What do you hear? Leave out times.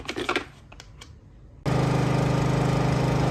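Clicks and rattles of a plastic toy truck being handled in its cardboard box.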